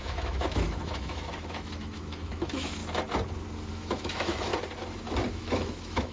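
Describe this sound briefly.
Heavy diesel earthmoving machinery running steadily, with frequent metallic clanks and knocks and the scrape and clatter of stone.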